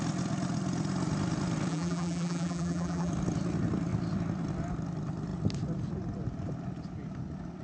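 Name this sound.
model airplane engine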